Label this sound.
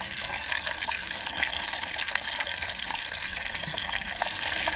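stream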